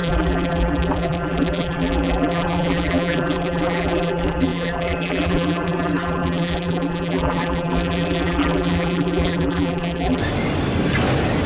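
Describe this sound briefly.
Freight train of autorack cars rolling past, a steady rumble of wheels on rail with scattered clicks and thin high squeals. It fades as the last car goes by.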